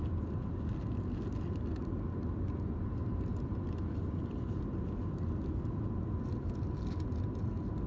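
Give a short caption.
Steady cabin rumble of a Boeing 737-700 in flight, heard from a window seat over the wing: the drone of its CFM56-7B turbofans and the rush of air past the fuselage, with a faint steady high tone above it.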